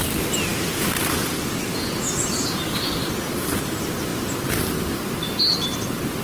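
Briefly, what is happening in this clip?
A flock of small birds in a feeding frenzy, chirping and calling in many short, high notes.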